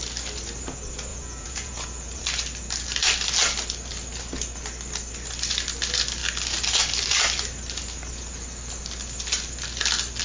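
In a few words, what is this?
card pack wrapper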